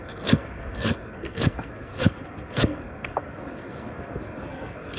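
Cleaver chopping green onions and cilantro on a thick wooden stump board: five even chops about half a second apart, then a quieter stretch and a heavier knock near the end.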